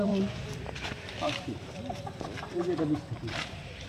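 Men's voices talking in a brief exchange, with a few short crunches of feet on dry leaf litter.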